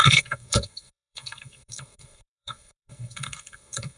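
Typing on a computer keyboard: a quick, louder cluster of keystrokes at the start, then a few faint, scattered key taps.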